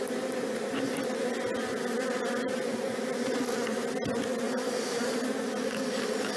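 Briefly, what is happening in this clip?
Honey bees buzzing around the hive in a steady hum.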